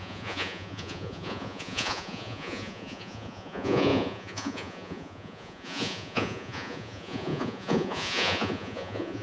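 Metal parts being handled and fitted at the front of a car: scattered clicks and light knocks with a few short scraping swishes as an intercooler and its pipework are offered up and put in place.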